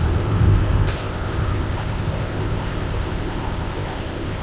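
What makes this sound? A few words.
compressed air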